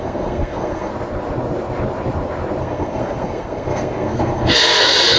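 Low, steady room noise, then about four and a half seconds in one short, loud breath blown out close to the microphone.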